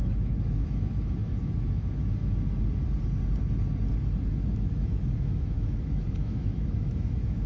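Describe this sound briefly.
Cabin noise of a Ryanair Boeing 737 on approach: its jet engines and the airflow over the fuselage make a steady low rumble, heard from inside the cabin.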